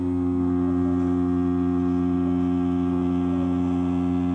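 Tattoo machine running steadily with its needle lining in practice skin: an even, pitched hum. This steady running is the sound the artist waits for, the sign that the needle is doing what it is supposed to.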